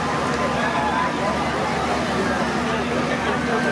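Indistinct crowd chatter over a steady low hum.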